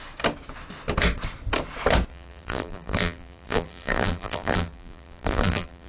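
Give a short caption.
Small neodymium magnet balls clicking and snapping together as they are pressed into place by hand, in quick, irregular clicks.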